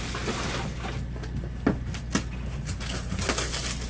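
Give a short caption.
Foil-wrapped trading-card boxes being handled: irregular crinkling of the foil wrap with light clicks and knocks, over a steady low hum.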